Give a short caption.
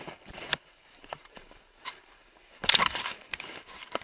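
A snowboard run heard through a body-worn action camera.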